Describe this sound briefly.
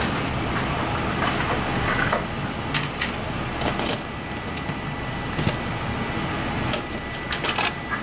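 Steady kitchen background hum with scattered light clicks and clatters of utensils.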